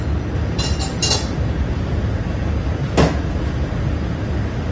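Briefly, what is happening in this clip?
Glass bottles being handled over a steel pan.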